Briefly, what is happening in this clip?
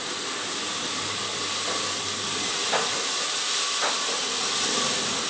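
EP1M electric locomotive hauling a passenger train past at close range.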